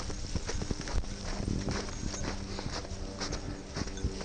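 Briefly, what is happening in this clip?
Footsteps crunching through snow in an irregular walking rhythm, with low rumbling from a handheld camera on the move.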